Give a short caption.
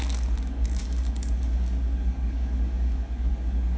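Steady low rumble throughout.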